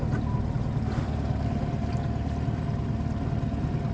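Small boat outboard motor running steadily, a constant low hum.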